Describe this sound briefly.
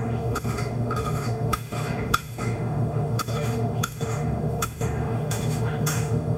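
A kitchen knife slicing smoked sausage into rounds.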